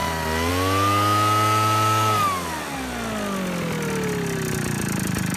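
Backpack mist-blower's small petrol engine running fast, dipping briefly and picking up again, then slowing over about three seconds to a low, pulsing idle.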